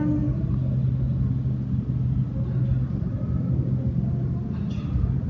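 Steady low hum of room background noise, even throughout, with a voice trailing off at the very start.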